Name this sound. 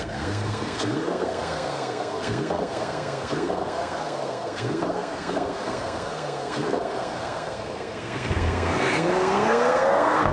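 car engine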